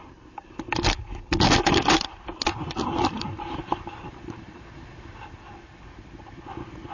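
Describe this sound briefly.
Steady wind rushing over the camera microphone during a tandem paraglider takeoff.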